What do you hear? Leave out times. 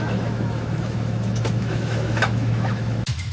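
Airliner cabin noise inside a United Boeing 777-200 on the ground.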